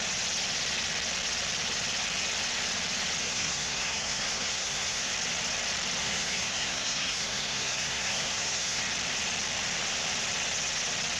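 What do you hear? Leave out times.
Sikorsky UH-60 Black Hawk helicopter running on the ground with its main rotor turning, its twin turboshaft engines and rotor making a loud, steady noise that holds level throughout.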